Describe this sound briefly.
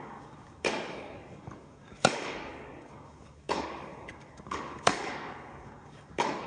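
Tennis rally.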